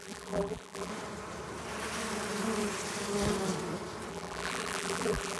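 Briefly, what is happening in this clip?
A cluster of dwarf honey bees (Apis florea) buzzing steadily on their open comb, a low hum.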